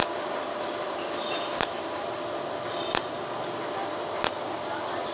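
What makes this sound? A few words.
welding arc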